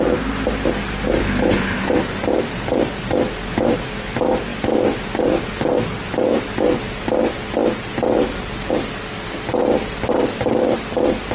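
Budgerigar pecking and mouthing a small plastic cage-toy ball, a steady run of soft, muffled knocks about two or three a second.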